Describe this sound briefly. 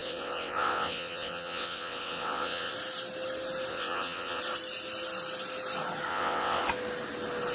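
Vacuum cleaner running steadily, its hose sucking coffee grounds out of an espresso grinder's burr chamber: a rush of air over a steady motor whine.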